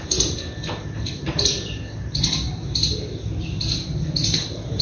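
Indian peacock's beak pecking food off a hard stone floor: faint, irregular sharp clicks, about one or two a second.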